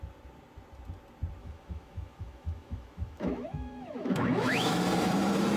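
A DeWalt 611 trim router and a shop vacuum start up about four seconds in. The router's whine rises as it spins up, and both settle into loud, steady running. Before that there are only faint low knocks and a brief whine that rises and falls.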